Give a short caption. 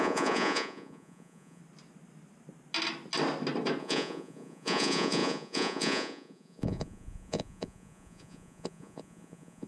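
A metal plate being handled and shifted into position over metal seat brackets in a plastic go-kart tub.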